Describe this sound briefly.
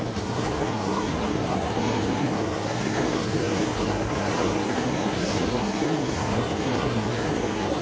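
Surf breaking and washing up the sand at the water's edge: a steady rush of ocean waves.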